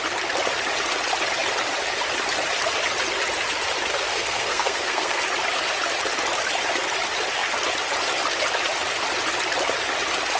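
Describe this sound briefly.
Steady, even hiss with no other sound.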